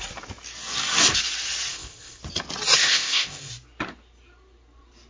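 Cardboard boxes being handled and shifted: rubbing and scraping, with a few knocks, settling to quiet for the last second and a half.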